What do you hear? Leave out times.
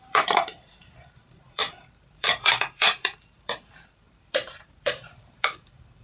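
Sharp clicks and scrapes of a utensil against a glass bowl as mashed potato is scraped out into a glass dish.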